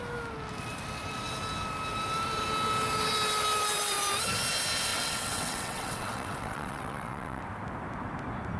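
Triton RC speedboat running flat out, its motor a steady whine over the hiss of spray. It grows loudest as the boat passes close about three to four seconds in, and the pitch drops as it goes by.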